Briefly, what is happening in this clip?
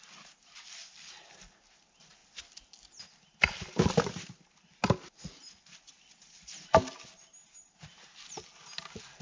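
Wooden logs knocking and thudding against each other as they are pulled out of a stacked log wall and dropped.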